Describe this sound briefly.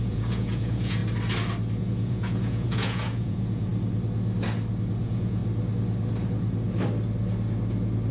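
A truck engine idling steadily, an unchanging drone, with a few light clicks and knocks over it.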